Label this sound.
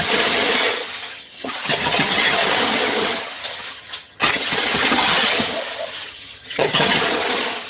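rake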